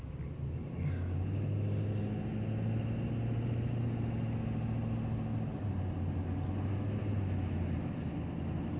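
Vehicle engine and road noise heard from inside the cab while driving: a steady low drone that shifts slightly about five and a half seconds in and cuts off abruptly near the end.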